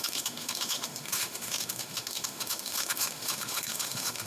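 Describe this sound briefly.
A spoon scraping and pressing thick chili sauce through a fine-mesh metal strainer, making a run of quick, irregular scratchy strokes.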